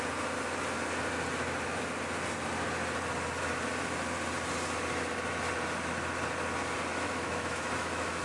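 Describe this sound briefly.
Outrigger boat's (bangka's) engine running steadily under way.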